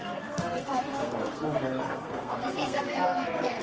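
Several spectators chatting close to the microphone, voices overlapping in casual conversation.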